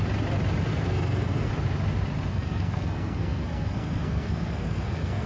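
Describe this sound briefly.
A songthaew pickup-truck taxi's engine running with a steady low rumble, heard from its open rear bench as it moves slowly in city traffic. The noise of surrounding road traffic is mixed in.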